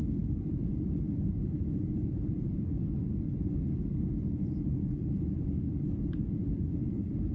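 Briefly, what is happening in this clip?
Steady low rumble of engine and airflow noise inside the cabin of a Ryanair Boeing 737 climbing out after takeoff.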